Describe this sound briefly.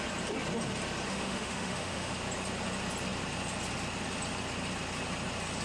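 Toyota Platz's VVT-i four-cylinder petrol engine idling steadily, run up on fresh oil after an oil and filter change.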